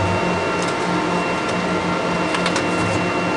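Epilog Fusion M2 laser engraver switched on and idling: a steady machine hum with a constant high whine. A few light clicks come about two and a half seconds in and a short hiss near the end.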